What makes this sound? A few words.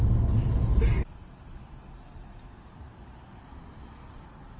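car interior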